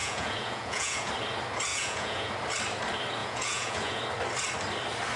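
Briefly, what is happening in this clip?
A Marvel power hacksaw and a Harbor Freight metal-cutting bandsaw both running, cutting half-inch stainless steel bar dry, without lubrication.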